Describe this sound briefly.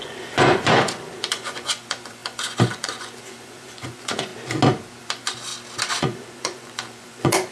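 Plastic parts of an electric meter's housing clicking and knocking as they are handled and fitted back together.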